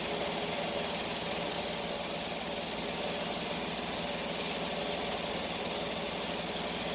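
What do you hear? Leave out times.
Sawmill's engine running steadily at an even speed.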